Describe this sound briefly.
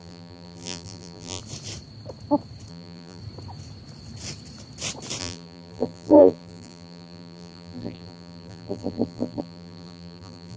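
Backyard hens clucking softly in short, scattered calls while foraging.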